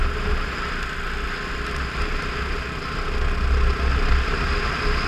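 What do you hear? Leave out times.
Motorcycle riding along a gravel road at a steady pace: the engine running evenly under a heavy, fluctuating rumble of wind on the helmet-mounted microphone.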